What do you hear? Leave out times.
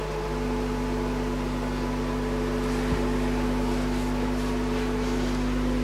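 JL Audio 10W7 subwoofer playing a steady 50 Hz test tone from a JL 500/1 amplifier.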